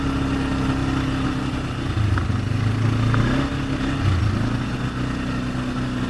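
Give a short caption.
ATV engine running, its pitch dipping and rising a few times as the throttle changes while riding.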